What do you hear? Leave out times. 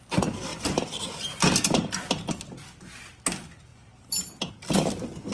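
Metal clunks, scrapes and knocks as a refrigerator compressor is worked free of its mounts and pulled out of the compressor compartment.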